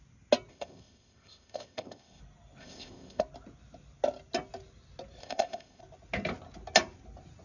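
Irregular sharp clicks and knocks on the thin metal of an aluminium kettle as a hand works something small inside its open mouth, about a dozen strikes, the loudest near the end.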